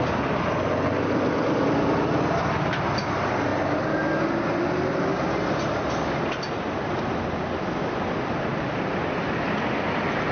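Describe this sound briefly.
Large fire-service trucks driving slowly past one after another, their diesel engines running and tyres on the road.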